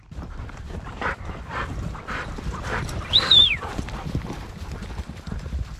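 A dog gives a single high, wavering yelp about three and a half seconds in that slides down at the end. Scattered knocks of movement and a low rumble run through it.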